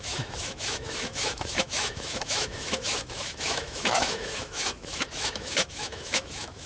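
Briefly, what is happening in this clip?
Hand pruning saw cutting through a thin tree stem, worked in quick, steady back-and-forth strokes with short pauses.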